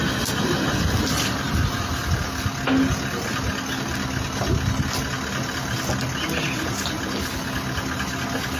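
A vehicle engine idling steadily, with a few scattered knocks and one sharper, louder sound about two and a half seconds in.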